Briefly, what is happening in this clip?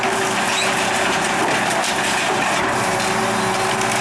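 Superior Pak rear-loader compactor on a 6x4 Acco garbage truck running a packing cycle. The hydraulic packer blade sweeps and crushes hard waste in the hopper with a steady mechanical drone and sharp cracking and splintering of wood and other junk.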